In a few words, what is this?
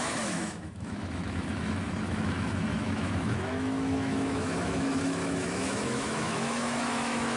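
drag car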